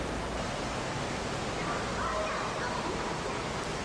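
Steady rushing of water with splashing in a swimming pool, and a faint voice about two seconds in.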